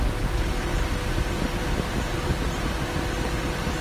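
Porsche 996 radiator fans running steadily on high speed, with coolant still at about 101 °C.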